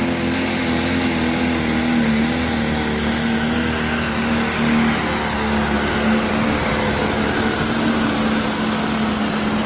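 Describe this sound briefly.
Pro Stock pulling tractor's turbocharged diesel engine running steadily at the line.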